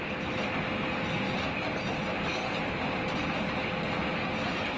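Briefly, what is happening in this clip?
Pappardelle sizzling in a sauté pan on a gas burner, over the steady hum of commercial kitchen ventilation, with small clicks of the utensil and pan as the pasta is stirred and tossed.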